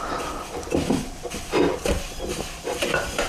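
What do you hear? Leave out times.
Wooden spoon creaming butter and sugar in a ceramic mixing bowl.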